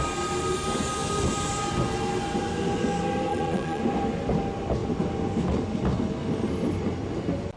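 Kintetsu electric train running along the platform close by: a loud rumble of wheels with scattered clicks over the rail joints and a few steady whining tones. The sound cuts off suddenly near the end.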